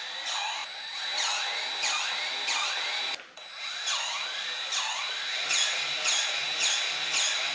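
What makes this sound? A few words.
grease gun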